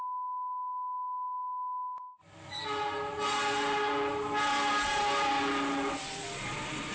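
A steady high beep for about three seconds. Then a diesel locomotive's multi-tone horn sounds a long, loud chord over the rumble of the passing train, its pitches shifting a few times as the locomotive goes by close.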